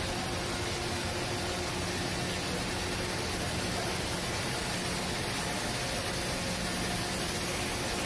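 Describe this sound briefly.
Steady hiss and low hum of factory machinery and ventilation.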